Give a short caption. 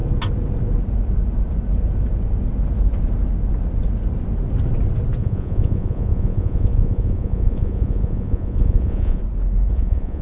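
Scania R450 lorry's 13-litre straight-six diesel pulling steadily on the road, with road rumble, heard from the cab; the engine note rises and falls a little with load. Light rattles and clicks come now and then.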